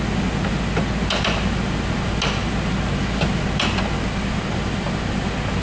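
About six short, light clicks, scattered unevenly and a pair close together just after a second in, over a steady low hum.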